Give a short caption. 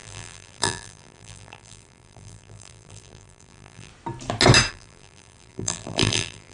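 Cutlery clinking and knocking against dishware in scattered separate strikes, about a dozen in all.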